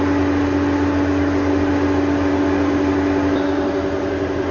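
Electric blower running with a steady hum: one strong low tone over a deeper drone and an even rushing noise, with no hammer blows.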